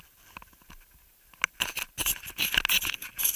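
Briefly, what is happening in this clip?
Handling noise on a camera housing: rapid clicks, rubbing and scraping as the camera is gripped and moved against wetsuit material.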